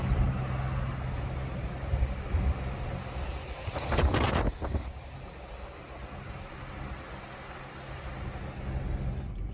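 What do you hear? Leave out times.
A car driving at speed on a motorway, heard from inside: a steady rush of tyre and wind noise over a low engine rumble.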